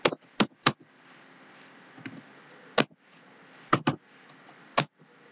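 Computer keyboard keystrokes: about seven sharp, separate clicks at an uneven pace over a faint steady hiss.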